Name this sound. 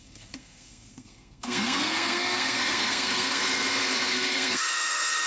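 vacuum cleaner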